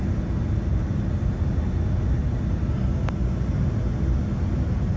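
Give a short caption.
Cabin noise inside a Boeing 787-10 on its landing approach, heard at a window seat beside the engine: a steady, low rush of airflow and engine noise.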